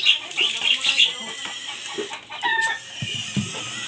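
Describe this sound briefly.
Chickens clucking on and off, with a few dull knocks of a large knife chopping into a blue marlin's head.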